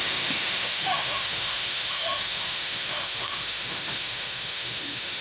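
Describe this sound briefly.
Onion, string beans and squash sizzling in oil in a wok, a steady frying hiss.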